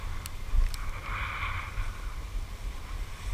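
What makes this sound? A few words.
snow sliding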